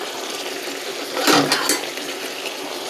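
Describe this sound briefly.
Pork steaks frying in a pan of melted butter and lemon juice, a steady sizzle and bubbling.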